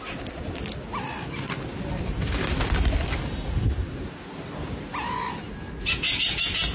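Parakeets at close range: wing flapping as a bird takes off from a hand, then near the end a quick run of about eight sharp, harsh parakeet calls, the loudest sound here.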